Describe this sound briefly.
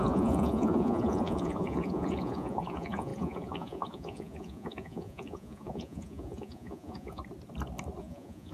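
GE dishwasher washing: water spraying and sloshing steadily around the tub.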